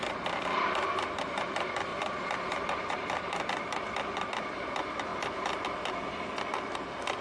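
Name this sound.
machinery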